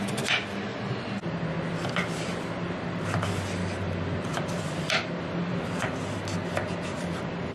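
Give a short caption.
Chef's knife cutting through a raw potato and knocking on a wooden cutting board.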